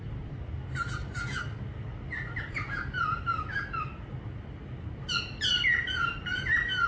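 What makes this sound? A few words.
parrot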